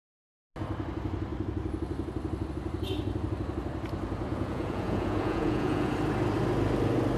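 Motorcycle engine idling steadily with a fast, even pulse, cutting in abruptly just under half a second in and getting a little louder toward the end. A couple of light clicks about two and a half and three and a half seconds in.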